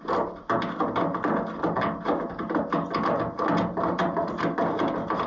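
Irregular small clicks, taps and rattles of a starter push-button and its wiring being worked by hand into the sheet-metal dash panel of a Case VAC tractor.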